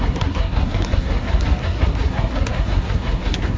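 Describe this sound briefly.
Tractor engine running steadily, driving a PTO-powered screw cone log splitter, with an even pulsing beat.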